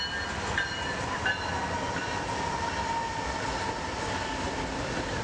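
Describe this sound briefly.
BNSF double-stack intermodal freight train passing at speed.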